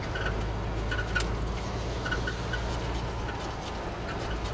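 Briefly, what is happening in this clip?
A vehicle's engine running steadily as it drives along a bumpy dirt track, heard from inside the cab, with frequent small rattles and squeaks from the cab.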